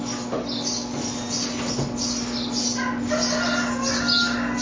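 Newly hatched egret chicks, a day or two old, calling with short high-pitched cheeps about two or three times a second, over a steady low hum.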